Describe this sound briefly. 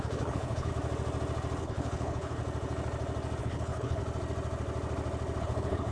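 An engine idling steadily.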